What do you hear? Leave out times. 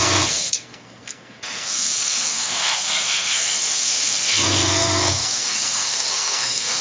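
Airbrush spraying thinned acrylic paint.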